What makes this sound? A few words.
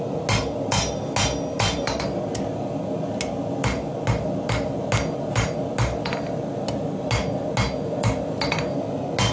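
hammer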